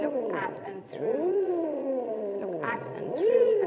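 Theremin played by a hand moving close to a pregnant belly that serves as its antenna: a wavering, voice-like tone that glides up and down in pitch, swooping several times.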